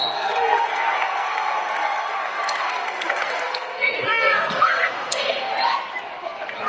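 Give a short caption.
Basketball game sound in a gym: a ball bouncing on the hardwood court amid a steady din of spectators' voices and shouts, echoing in the large hall.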